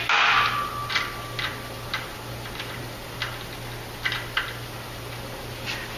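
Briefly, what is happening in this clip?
A 1/8-inch 27 NPT thread tap being turned by hand in a drilled hole in the Duramax exhaust manifold, chasing the threads and clearing metal shavings.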